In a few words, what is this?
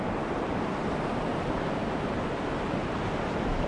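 river rapids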